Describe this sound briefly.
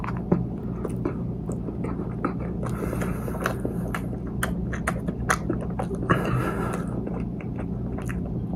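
A person chewing and biting a chocolate-glazed eclair close to the microphone, with many small wet mouth clicks through the chewing.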